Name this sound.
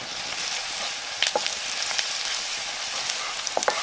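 frying food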